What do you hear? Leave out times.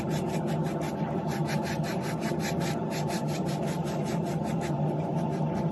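Stiff, coarse-bristled beard brush scratching through a coarse beard in quick, even strokes, faint.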